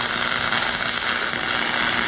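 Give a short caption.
A Chicago Electric 120-volt AC welder arc-welding steel horseshoes.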